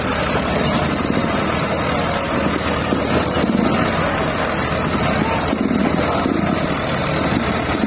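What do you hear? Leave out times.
Diesel tractor engines running steadily, with a dense, even wash of engine noise.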